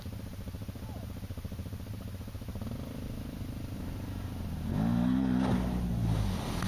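ATV engine running and building in revs as it approaches, then revving hard about four and a half seconds in as the quad plunges into the stream, with a rush of splashing water. A single sharp knock comes near the end.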